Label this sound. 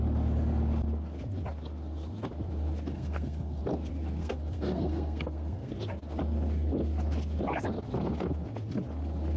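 engine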